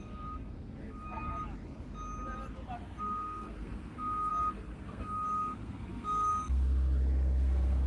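Reversing alarm of a heavy construction vehicle beeping about once a second, each beep louder than the last. About six and a half seconds in, a loud low rumble starts suddenly and drowns the beeps out.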